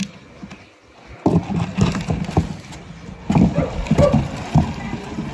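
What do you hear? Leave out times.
Small toy trucks clattering as they roll over a toy ramp: scattered light clicks and knocks.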